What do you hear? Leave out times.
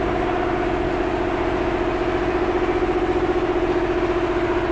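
Electric car-paint polisher running steadily with a pad on wet-sanded clear coat, a continuous motor hum with a fine rapid pulsing.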